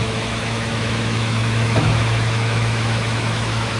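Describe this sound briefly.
Inside an R160B New York City subway car under way: a steady rumble of wheels on rail with a constant low hum.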